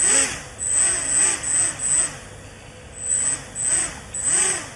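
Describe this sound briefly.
The tiny coreless brushed motors of an Eachine H8 Mini quadcopter spinning up in short bursts, each rising and falling in pitch with a high whine, as the throttle is blipped on the transmitter. This shows that the quad has bound to the radio and is answering throttle.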